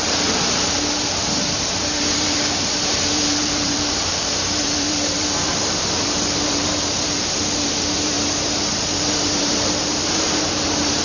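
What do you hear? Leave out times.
SHW vertical machining center running under power: a steady rushing hiss of its running units.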